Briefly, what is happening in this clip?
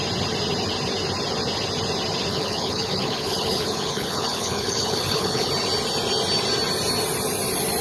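Industrial table saw running with a steady high whine over a machine drone. The whine sags in pitch and recovers as boards are fed through the blade.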